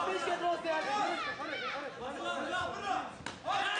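Several people's voices talking and shouting over one another, with one sharp knock about three and a half seconds in.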